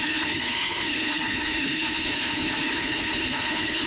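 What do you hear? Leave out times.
FPV quadcopter's motors and propellers whining steadily as it hovers, heard close-up from the camera mounted on the drone.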